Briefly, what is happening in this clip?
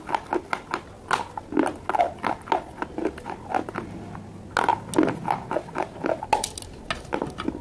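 Pieces of clay pipe being bitten and chewed right at a clip-on microphone.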